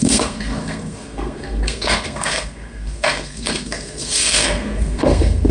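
Wristwatches being handled on a display tray: a scattering of light clicks and clinks as metal cases and bracelets knock against each other, with a brief rustle about four and a half seconds in.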